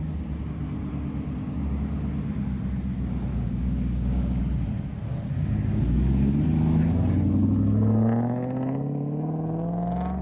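A 4.0-litre V8 in a BMW running at low revs as the car rolls off, then accelerating hard with the engine note climbing in pitch from about seven and a half seconds in, dropping at a gear change and climbing again near the end.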